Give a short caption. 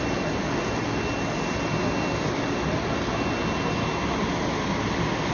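Small cigarette-making machine running at speed: a steady, dense mechanical whirring with a thin, steady high whine held throughout.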